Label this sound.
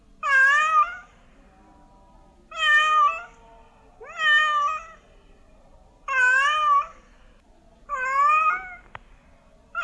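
cat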